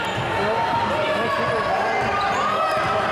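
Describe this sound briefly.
Basketball game in a large gym: a ball bouncing on the hardwood court amid continuous, unintelligible chatter and shouts from players and spectators.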